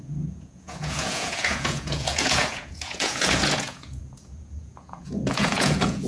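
Plastic grocery packaging crinkling and rustling as it is handled, in two spells of a couple of seconds each.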